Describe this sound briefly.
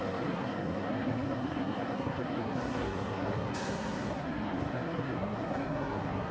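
Peterbilt 379 semi-truck diesel engines running as the trucks roll slowly past.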